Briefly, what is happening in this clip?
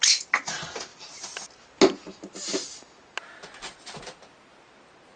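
Rustling and clattering as things are handled.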